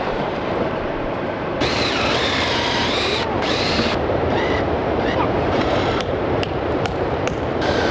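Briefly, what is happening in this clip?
Cordless drill boring tap holes into sugar maples.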